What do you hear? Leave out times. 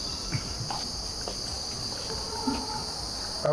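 A steady, high-pitched insect chorus runs without a break.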